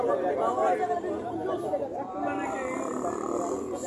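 Background chatter of people talking at once in an open plaza, with no single clear voice. About halfway through, a steady drawn-out tone joins the voices and holds to the end.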